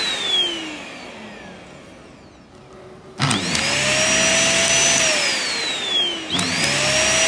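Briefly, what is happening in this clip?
Jetzt V10 PRO UV handheld dust-mite vacuum cleaner running with a steady motor whine.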